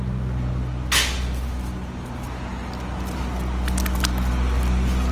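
A steady low motor hum runs throughout, with a short hiss about a second in and a few light clicks around four seconds in.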